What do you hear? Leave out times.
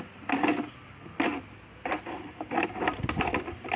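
Knife sawing through a thin plastic PET bottle, the plastic crackling and clicking irregularly as the blade cuts and the bottle is turned.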